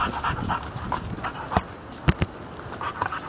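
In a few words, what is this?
dog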